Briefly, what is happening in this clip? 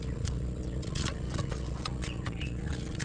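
Low steady hum of a boat engine.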